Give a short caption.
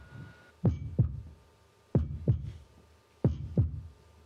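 Slow heartbeat.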